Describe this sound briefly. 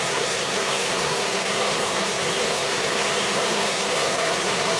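Rollback truck's Cummins diesel engine and road noise heard from inside the cab while cruising steadily at about 55 mph and 1,500 rpm. It is a steady, even drone.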